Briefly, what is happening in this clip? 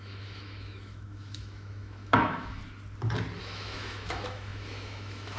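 Boning knife cutting and scraping through pork shoulder on a cutting board, with the meat rubbing and about half a dozen sharp knocks of the knife or meat on the board, over a steady low hum.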